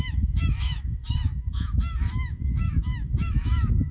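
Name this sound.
goose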